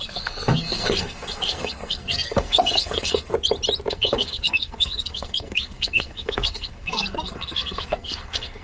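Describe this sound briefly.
A brood of three-day-old chicks peeping continuously in quick, high chirps while feeding, with scattered light taps of beaks pecking at a plastic feeder.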